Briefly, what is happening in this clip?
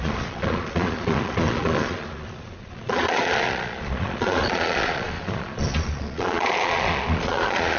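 Squash rally on a court: the hard rubber ball struck by racquets and smacking off the walls and floor in irregular sharp hits, each ringing in the court's echo.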